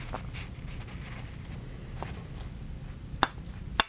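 Hot aluminium crankcase of an OS FS-52 four-stroke glow engine tapped on a wooden block, two sharp knocks about half a second apart near the end, to knock out its ball bearing. Before that, soft rustling as it is handled in a paper towel.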